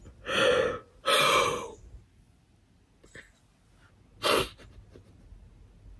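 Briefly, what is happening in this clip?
A person's breathy sighs and sniffs.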